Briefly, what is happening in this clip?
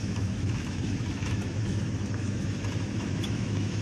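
Loaded truck's engine running steadily as it drives over a dirt road.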